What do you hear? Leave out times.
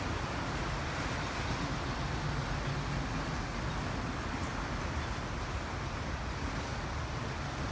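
Freight train of autorack cars rolling past: a steady, unbroken low running noise of the wheels on the rails.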